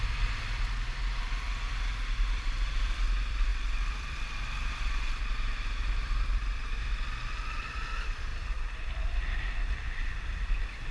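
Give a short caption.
Motorcycle riding along with its engine running, heavily mixed with wind buffeting on the microphone.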